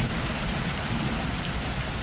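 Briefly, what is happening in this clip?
Steady rain falling.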